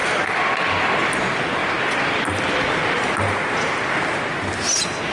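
Applause from an arena crowd dying away into the hall's background hubbub, broken by a few isolated sharp clicks.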